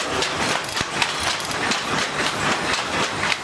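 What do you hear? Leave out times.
Wooden fly-shuttle hand looms at work: a dense, steady clacking of shuttles and beaters, with voices now and then.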